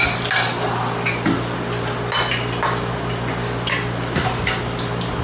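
Forks and spoons clinking against plates and bowls during a meal, in scattered sharp clicks, the loudest just after the start and again about two seconds in.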